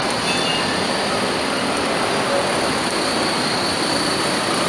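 Electric low-floor tram running past on street rails amid traffic, a steady rolling hiss with a faint high whine held throughout.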